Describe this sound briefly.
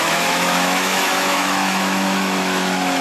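Suzuki Grand Vitara's engine revving under load on a rutted dirt track.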